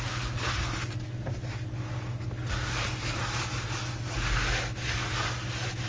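Hands rubbing flour into a thick linen baking couche and smoothing the cloth flat, a soft, uneven brushing and rustling of fabric.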